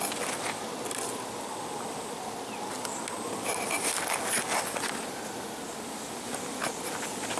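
Outdoor ambience: a faint steady insect buzz, broken by scattered light crackles and clicks, most of them in a cluster about three and a half to five seconds in.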